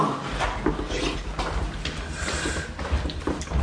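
Short, irregular knocks and scrapes of hands and food against ceramic plates as two eaters scoop starch and meat from them, with murmuring voices behind.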